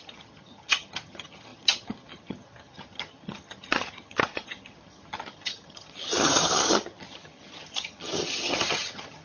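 Close-up eating sounds: wet mouth clicks and chewing throughout, and two loud slurps of makguksu buckwheat noodles, the first about six seconds in and the second, longer one about two seconds later.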